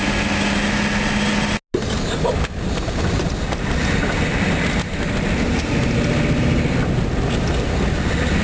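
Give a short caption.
A car driving, heard from inside the cabin.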